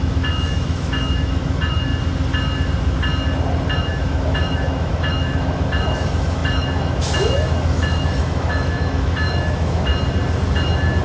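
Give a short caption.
Amtrak GE Genesis P42DC diesel locomotive rumbling as it pulls its train along the platform.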